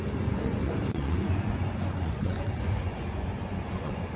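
Container freight train running over the concrete railway viaduct overhead: a steady, deep rumble heard from beneath the bridge.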